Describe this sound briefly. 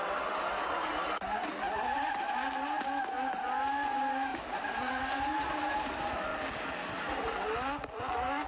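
Audi Sport Quattro rally car's turbocharged inline-five engine revving hard, its pitch climbing and dropping again and again through gear changes as it accelerates past.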